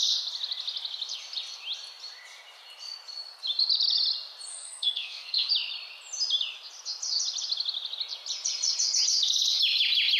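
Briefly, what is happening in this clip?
Songbirds singing, a mix of chirps and short whistled phrases.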